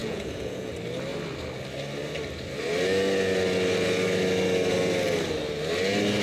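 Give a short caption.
2013 Ski-Doo Summit X 800R E-TEC two-stroke twin snowmobile engine revving up and down again and again while riding through deep snow.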